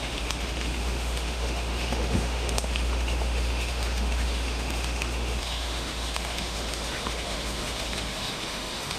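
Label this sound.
sizzling meat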